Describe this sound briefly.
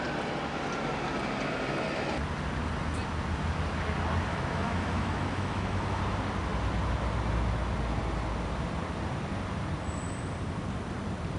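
Outdoor ambience with a steady low wind rumble on the microphone.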